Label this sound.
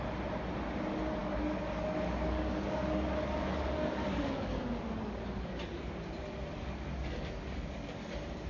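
vehicle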